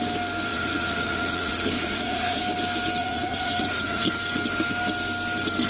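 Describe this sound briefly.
A vacuum cleaner running steadily with a high whine that shifts slightly in pitch now and then, sucking up rust debris from a drip tray.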